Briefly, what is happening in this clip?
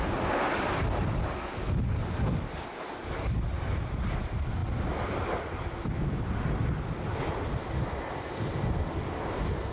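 Airbus A330-300 airliner's Rolls-Royce Trent 700 turbofans running at approach power on short final to landing, a loud, steady jet noise.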